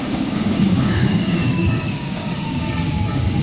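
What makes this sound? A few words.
train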